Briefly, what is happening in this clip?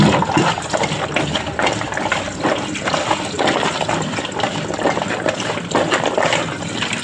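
Tap water running onto cut green beans in a metal colander, with splashing and the clicks and knocks of hands jostling the beans against the metal.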